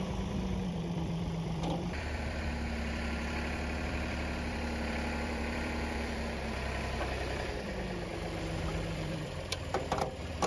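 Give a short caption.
Ford 555B backhoe loader's diesel engine running while it lifts a scrap tractor hung in chains, its pitch rising and falling as the loader works.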